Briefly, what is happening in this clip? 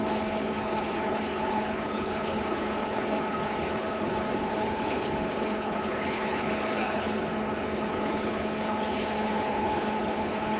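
A steady machine drone: several fixed tones over a hiss, unchanging in level.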